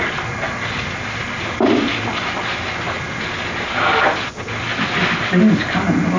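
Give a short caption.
Tissue paper and gift wrap rustling in short, scattered bursts as a small gift box is unwrapped by hand, over a steady low hum and faint background voices.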